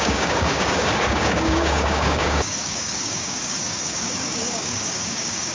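Flowing stream water with wind rumbling on the microphone. About two seconds in it cuts to a steady, quieter chorus of insects.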